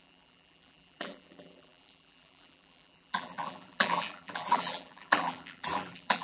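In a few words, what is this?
frying pan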